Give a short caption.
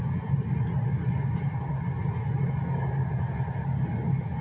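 Steady low rumble of an InterCity passenger train running along the track, heard from inside the carriage.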